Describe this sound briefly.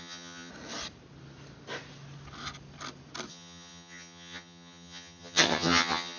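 Scattered scrapes and knocks.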